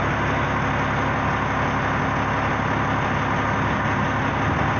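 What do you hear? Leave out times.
Front-loader garbage truck's diesel engine idling steadily.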